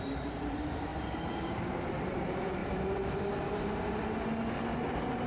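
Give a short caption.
Seibu 101 series electric train pulling away from the platform: its traction motor whine rises in pitch and grows louder as it gathers speed, over the rumble of the wheels on the rails.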